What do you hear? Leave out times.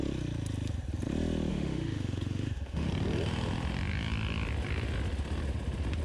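Enduro motorcycle engine being ridden off-road, the revs climbing and falling repeatedly as the throttle is worked.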